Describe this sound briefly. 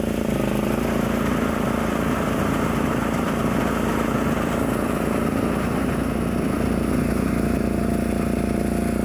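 Engine of a Christmas tree baler running steadily while trees are fed through to be wrapped in twine.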